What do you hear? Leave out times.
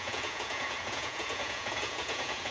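Indian Railways passenger coaches rushing past at speed at close range, wheels clattering on the rails.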